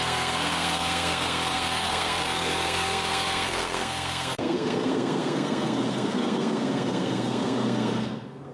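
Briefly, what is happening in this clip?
Electric double-cut sheet-metal shear running and cutting .050 3003 aluminium sheet.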